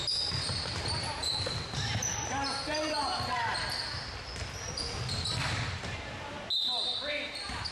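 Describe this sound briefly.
Indoor basketball game in a gymnasium: a ball bouncing, short sneaker squeaks on the court, and several players' voices calling out, echoing in the hall.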